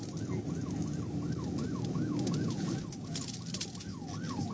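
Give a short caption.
Police car siren on a fast-cycling yelp during a high-speed pursuit, over road and wind noise.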